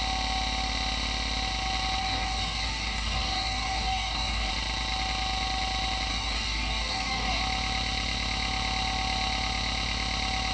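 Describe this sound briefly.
Toshiba MK2024FC 86 MB glass-platter hard drive running a head-seek test: a steady spindle whine over the chatter of the heads seeking.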